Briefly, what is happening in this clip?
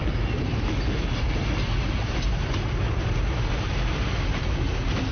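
A railway train running, a steady rumble.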